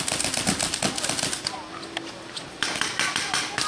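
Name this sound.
paintball gun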